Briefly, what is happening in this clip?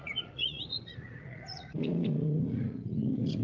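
Oriental magpie-robin singing: quick chirps and rising and falling whistled notes.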